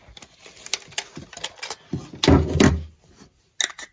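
Handling sounds of a metal lens adapter being taken off a Canon EOS camera's lens mount and turned in the hands: a run of small clicks, with two louder knocks a little past halfway and a few more clicks near the end.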